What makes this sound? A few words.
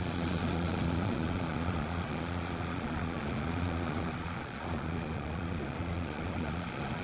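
ocean waves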